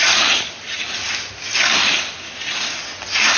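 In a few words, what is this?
scythe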